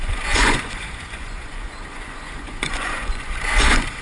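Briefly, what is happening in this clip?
Double scull being rowed at a steady, unhurried stroke rate.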